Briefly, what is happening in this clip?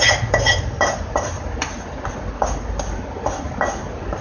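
Wooden spatula scraping and knocking against a metal kadhai as cooked onion-tomato masala is scraped out into a steel bowl.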